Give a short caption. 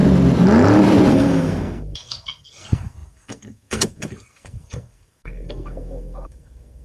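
A Nissan car's engine started with the key and running.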